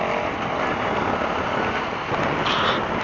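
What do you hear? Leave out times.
Wind rushing over the microphone while riding a Honda Wave underbone motorcycle, with the engine running underneath.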